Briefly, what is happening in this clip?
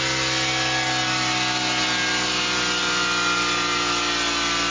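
Yamaha TDM900 parallel-twin engine, fitted with an Over aftermarket exhaust and a tuned engine kit, running under load on a chassis dyno.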